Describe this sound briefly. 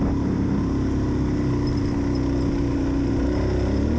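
Single-cylinder dual-sport motorcycle engine running at a steady cruising speed on a gravel road, heard from the bike itself with wind rumble on the microphone.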